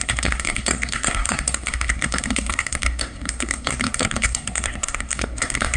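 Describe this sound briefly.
Continuous fast typing on a Xinmeng X87 gasket-mounted mechanical keyboard fitted with Outemu Yellow switches: a dense, unbroken stream of key clacks.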